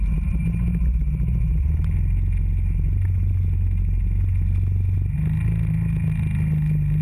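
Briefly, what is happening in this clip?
TGB Blade 425 quad's single-cylinder engine running as it is ridden over a rough dirt track, the engine note rising and falling with the throttle, heard close to the front wheel along with tyre and gravel noise.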